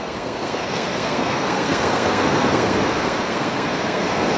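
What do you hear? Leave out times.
North Sea surf washing up a sandy beach.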